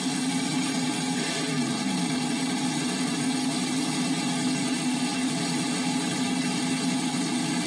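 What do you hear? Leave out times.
Racing car engine running loud and steady at an unchanging pitch.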